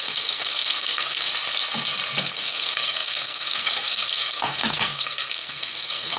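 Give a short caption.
Garlic, onion and cumin, mustard and fenugreek seeds frying in hot oil in a stainless steel pot: a steady crackling sizzle.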